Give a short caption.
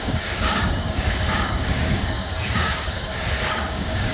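LMS Black Five 4-6-0 steam locomotive at the head of its train, giving a steady hiss and tone over a low rumble.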